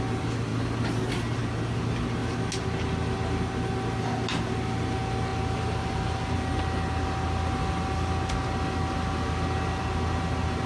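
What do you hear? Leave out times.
Steady hum of a 2007 Mazak Nexus QTN 250MSY CNC lathe standing with its spindle stopped.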